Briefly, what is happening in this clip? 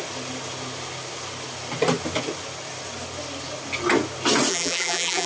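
A metal spoon stirring and scraping through a thick chicken gizzard masala in a steel wok, clinking against the pan, over a faint sizzle.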